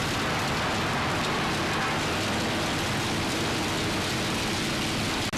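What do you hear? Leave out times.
Sawmill machinery running, a spinning saw blade and a chip conveyor among it: a loud, steady, dense rushing noise.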